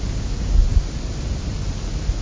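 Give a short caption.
Steady hiss from a cassette tape recording, with a low rumble underneath.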